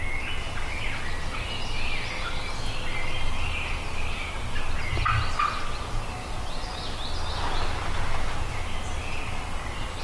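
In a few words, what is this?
turkey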